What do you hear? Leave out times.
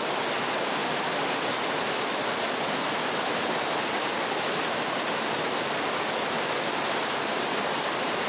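River rapids: water pouring over a low rocky drop and rushing down the channel, a steady, unbroken rush of white water.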